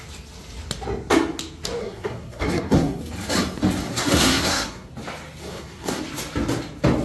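Irregular knocks, clatter and rustling of kitchen things being handled, with one longer scraping rush about halfway through.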